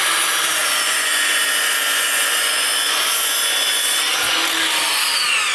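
DeWalt DCS781 60V cordless 12-inch sliding compound miter saw, fitted with a 60-tooth blade, cutting straight through a 2x12 board. The motor's high whine and the blade's cutting noise hold steady, then the whine starts to wind down near the end as the saw is released.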